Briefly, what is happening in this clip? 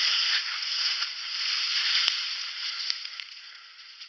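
Dry ferns, stems and leaf litter rustling and crackling close to the microphone as a person pushes through dense undergrowth, with a few sharp snaps.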